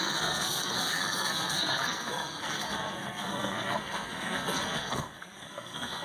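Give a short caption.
Freight train of covered hopper cars rolling past a grade crossing, a steady rumble heard from inside a vehicle.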